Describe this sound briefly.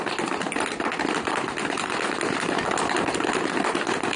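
Scattered sharp clicks and light taps over a faint steady hum, with no playing.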